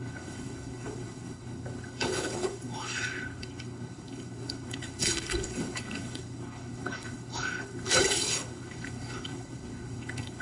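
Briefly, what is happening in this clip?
A metal ladle clinks irregularly against a wok and a stainless steel pot as chicken pieces are scooped out of broth, with broth dripping.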